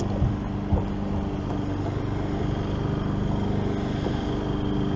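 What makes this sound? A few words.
trolling motor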